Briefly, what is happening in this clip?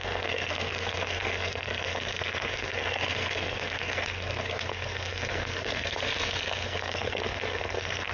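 Sliced onions frying in oil in a hot cast-iron cauldron over a wood fire: a steady sizzle with many small scattered crackles.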